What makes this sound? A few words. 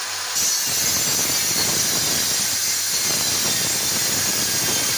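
circular saw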